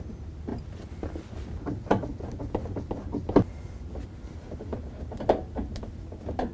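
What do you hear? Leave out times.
Phillips screwdriver backing screws out of the metal edge of a dishwasher door: faint, irregular small clicks and scrapes, a few sharper ticks among them.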